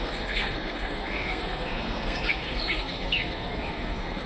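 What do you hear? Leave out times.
Natural forest soundscape: many birds chirping and trilling at random intervals, with insects buzzing, over a steady background hiss.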